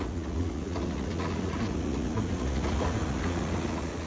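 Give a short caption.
Heavy diesel earthmoving machinery working: a large engine running under load, with repeated metallic clanks and knocks of tracks and rock.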